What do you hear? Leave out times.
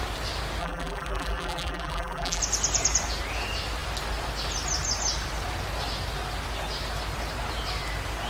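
Birds calling over a steady hiss.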